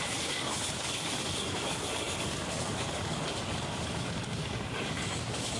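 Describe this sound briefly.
Rail car running at speed, a steady loud rumble of wheels on the track from a window of the moving coach.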